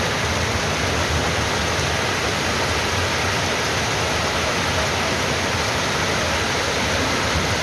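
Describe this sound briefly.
Heavy downpour of rain and hail at night, a dense, steady hiss of precipitation on streets and roofs.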